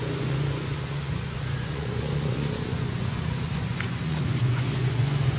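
A motor running steadily, a low even drone under a constant hiss, growing a little louder and slightly lower in pitch about two-thirds of the way through.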